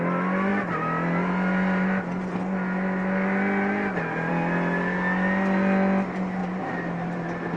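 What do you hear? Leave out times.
Peugeot Racing Cup race car's engine heard from inside the cockpit, pulling hard on track. Its pitch climbs steadily and steps sharply at several gear changes.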